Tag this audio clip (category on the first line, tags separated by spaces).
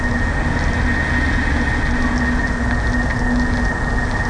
Soundscapes > Nature
raspberry-pi weather-data alice-holt-forest Dendrophone natural-soundscape modified-soundscape sound-installation artistic-intervention data-to-sound soundscape phenological-recording field-recording nature